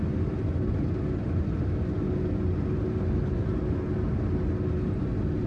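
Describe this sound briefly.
New Holland CR9060 combine running steadily, heard from inside its cab while it unloads grain through its auger into a grain cart. A constant machine hum with a steady mid-pitched tone over a low rumble, unchanging in level.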